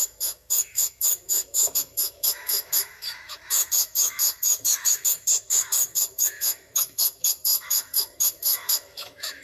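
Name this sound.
bat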